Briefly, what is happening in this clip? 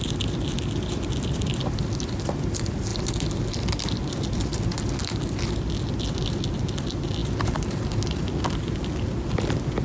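Richardson's ground squirrel chewing komatsuna stalk and leaves.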